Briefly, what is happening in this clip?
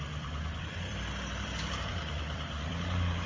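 A four-wheel drive's engine working at low speed as the vehicle crawls through deep ruts, its revs rising and falling with the throttle.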